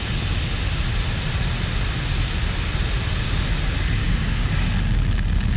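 Helicopter in flight: steady, loud rotor and engine noise mixed with wind rushing over a camera mounted on the outside of the fuselage.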